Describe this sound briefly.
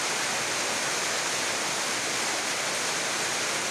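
Heavy rain falling steadily, a loud even hiss that drowns out the play.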